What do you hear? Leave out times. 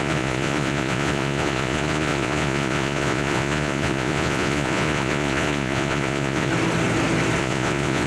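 Steady hum of aquarium equipment, pumps running without change.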